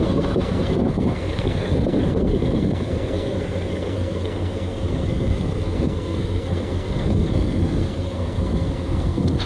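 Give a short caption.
An engine idling, giving a steady low hum with some uneven rumble.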